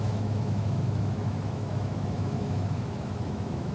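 Pencil drawing on a sketchbook page, faint strokes against a steady low hum.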